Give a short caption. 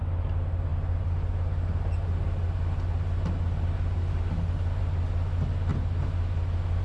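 Semi-truck diesel engine idling steadily close by, a constant low rumble, with a few light metallic clicks as the air-hose gladhands and electrical cord are handled and coupled to the trailer.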